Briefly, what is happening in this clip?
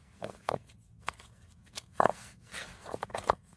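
River stones and gravel clacking and crunching as they are handled and shifted.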